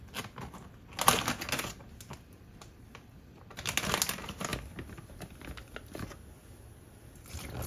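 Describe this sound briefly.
Plastic zipper bag crinkling and rustling as it is handled.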